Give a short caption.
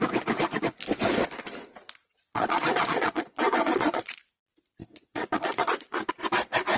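Glue being spread over the vanity case's lid in quick back-and-forth scratching strokes, in several stretches with short pauses between them.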